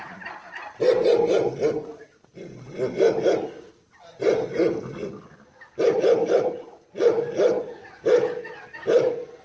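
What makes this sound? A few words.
animal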